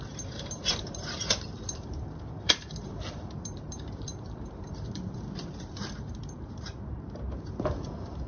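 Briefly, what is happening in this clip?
Steel crucible lifting tongs and their chain clinking and rattling in short metallic clicks while holding a crucible full of molten copper.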